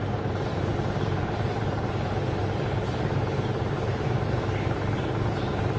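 Steady low hum with a faint even hiss and no change in level.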